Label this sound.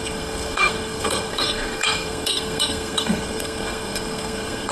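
cutlery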